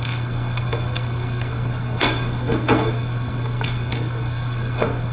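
A few short, scattered light clicks and taps over a steady low hum, the sharpest about two seconds in.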